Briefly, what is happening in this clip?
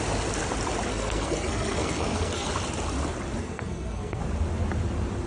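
Water of a city stream flowing: a steady rush, with a few faint clicks.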